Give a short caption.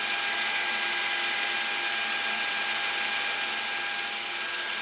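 Metal lathe running with a steady gear whine while it turns a stainless steel taper.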